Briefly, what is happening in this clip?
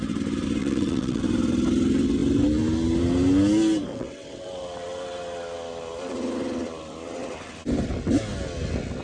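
Yamaha YZ250 two-stroke dirt bike engine being ridden, the throttle opening and closing.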